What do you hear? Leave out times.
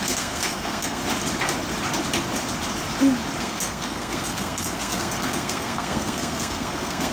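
Heavy rain from a rainstorm falling steadily.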